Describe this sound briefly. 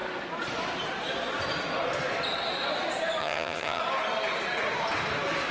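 Sports hall ambience: indistinct chatter of players and spectators, echoing in the large hall, with scattered thuds of volleyballs being hit and bouncing on the court floor.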